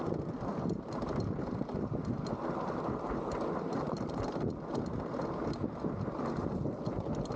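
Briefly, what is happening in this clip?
Electric mountain bike rolling down a rocky, gravelly trail: tyres crunching over stones and the bike rattling, with many short clicks and knocks over a steady rumble of wind on the microphone.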